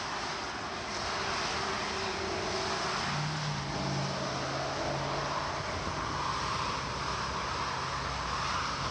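Steady rush of interstate highway traffic passing below, with a low engine drone standing out from about three seconds in.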